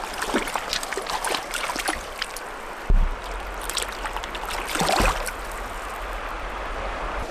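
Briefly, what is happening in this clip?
River current running steadily over a pebbly bank.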